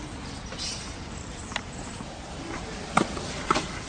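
A tennis ball knocking sharply a few times, about half a second apart, with the loudest knock near the end, over steady outdoor background noise.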